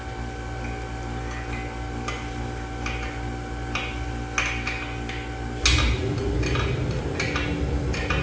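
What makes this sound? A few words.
hand tools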